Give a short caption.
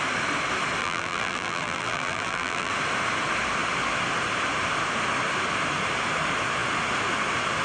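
FM static from a Clarion car stereo tuned to 91.70 MHz: a steady hiss with no programme audible, the sign of a distant Sporadic-E signal faded into the noise.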